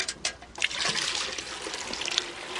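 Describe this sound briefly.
Milk being poured from a jug into a metal pail.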